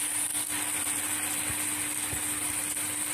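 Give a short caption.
Sausage, onion and chillies frying in oil in an iron kadai.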